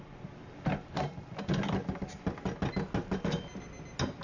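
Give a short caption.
Hong Kong egg waffle iron clanking as it is swung over and turned on its swivel stand and opened, with a metal skewer knocking against the pan.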